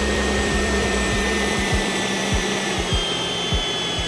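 80mm electric ducted fan of a scratch-built F4D Skyray RC jet running with a steady high whine and rush of air while the model sits on the runway before takeoff. The whine drops slightly in pitch about three seconds in.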